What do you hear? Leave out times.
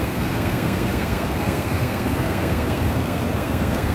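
Fast mountain stream rushing and tumbling over boulders in white-water cascades: a steady, unbroken rush of water.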